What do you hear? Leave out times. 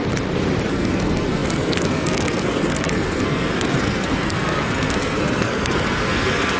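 Ice-storm weather: a steady rumble and hiss of high wind, with many scattered sharp ticks of sleet pellets striking.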